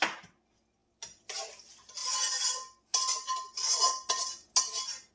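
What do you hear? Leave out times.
Metal spoon and dishes clinking and scraping against a pan.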